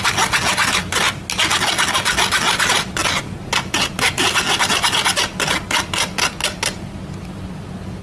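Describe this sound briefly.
Metal spoon scraping and pressing fruit pulp against a stainless steel mesh strainer in quick, repeated strokes.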